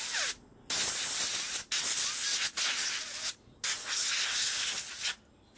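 Compressed air from an air compressor's blow nozzle hissing into a laptop's vents to clear dust from the cooling fan. It comes in several loud blasts with short breaks between them.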